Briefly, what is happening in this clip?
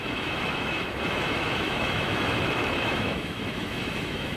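Wind rushing over the camera microphone of a tandem paraglider in flight, swelling and easing in gusts.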